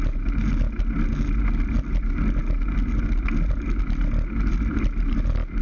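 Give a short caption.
Steady, loud wind and road rumble on the microphone of a camera mounted on a moving road bicycle.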